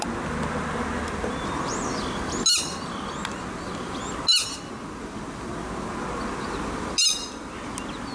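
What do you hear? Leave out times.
Grey-headed lapwing calling.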